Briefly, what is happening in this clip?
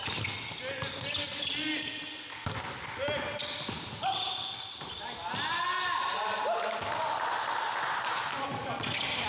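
Live basketball game sound in a gymnasium: a basketball dribbled on the hardwood court, with players' voices calling out across the hall.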